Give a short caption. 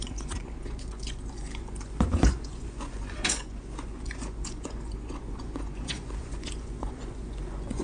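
Close-up eating sounds: chewing and biting noodle soup.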